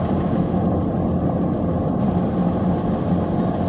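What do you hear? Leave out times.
Kubota DC-105X rice combine harvester's diesel engine running steadily as the machine works.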